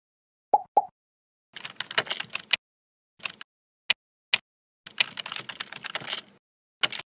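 Computer keyboard typing: two runs of rapid key clatter with a few single keystrokes between them. Two short, pitched pops come about half a second in, and a last short click burst near the end.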